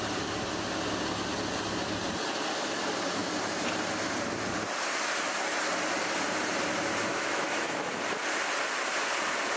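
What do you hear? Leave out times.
Ponsse Bear forestry harvester's diesel engine running steadily while its hydraulic crane moves the harvester head, with a faint hydraulic whine. The deep engine hum drops away and returns several times as the crane works.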